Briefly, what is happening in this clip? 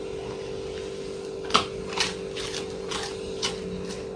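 German Shepherd eating food off a rug: a dozen or so soft, scattered clicks of chewing and licking over a steady low hum in a quiet room.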